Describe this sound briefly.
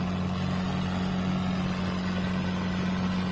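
Diesel tractor engine running at a steady pitch, a constant loud drone.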